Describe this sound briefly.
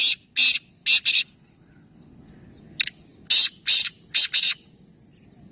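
Black francolin (kala teetar) calling.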